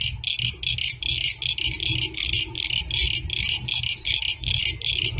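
Crickets chirping in a steady, even rhythm of about five high chirps a second, over a low rumble.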